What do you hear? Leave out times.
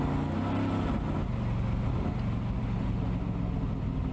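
A V8 drag car run at full throttle, its engine pitch climbing and dropping back several times as it shifts up through the gears.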